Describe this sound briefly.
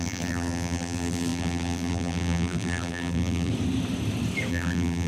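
Cars driving slowly past, a low engine and tyre rumble that gradually fades.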